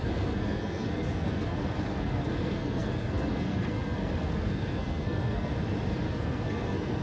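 Steady cabin noise of an Airbus A320 descending on approach: a constant rumble of the engines and rushing air, heard from inside the cabin over the wing.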